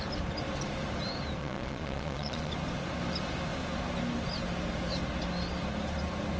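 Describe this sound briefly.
Tugboat's diesel engine running steadily with a low drone as the tug pushes against a ship's hull, with short high chirps now and then.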